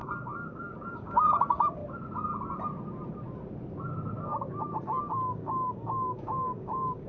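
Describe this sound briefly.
Zebra dove (perkutut) cooing.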